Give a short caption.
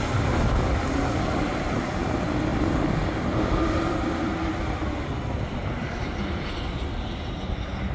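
Case IH Steiger 580 four-wheel-drive tractor's diesel engine running as the tractor pulls away across gravel.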